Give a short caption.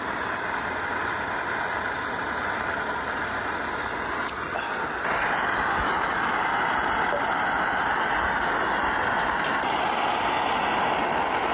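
Steady hiss of a backpacking gas stove burner running under a pan.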